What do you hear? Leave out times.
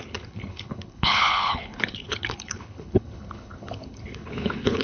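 Close-miked chewing and crunching of food.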